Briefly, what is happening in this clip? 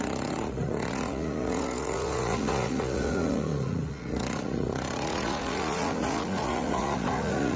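Small pickup truck's engine revved hard, its pitch climbing and falling again and again as the truck is drifted on grass.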